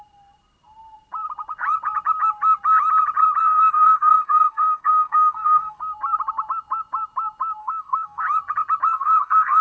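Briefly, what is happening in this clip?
Zebra dove (perkutut) call, presented as a female calling to a male.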